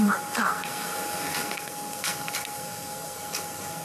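A person's soft, murmured voice: two short sounds in the first second. Faint scattered ticks follow, over a faint steady tone.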